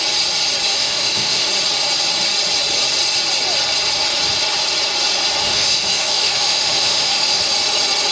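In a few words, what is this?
steam locomotive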